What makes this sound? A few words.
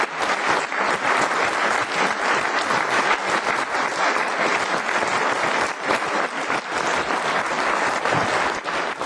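applause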